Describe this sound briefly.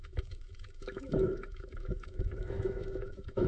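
Muffled water sloshing and bubbling.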